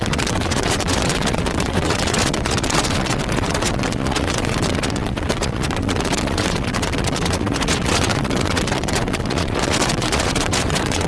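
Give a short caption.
Heavy wind rush on a microphone riding on a motorcycle at road speed, over the steady low hum of the motorcycle's engine cruising.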